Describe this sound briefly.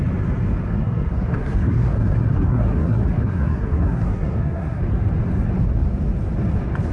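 A car driving at steady speed: a continuous low rumble of engine and tyre noise.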